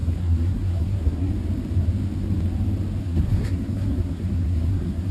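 A steady low rumble, with a faint click about three seconds in.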